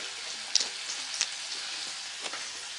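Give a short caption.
Pork belly, scallops and kimchi sizzling steadily on a hot grill pan.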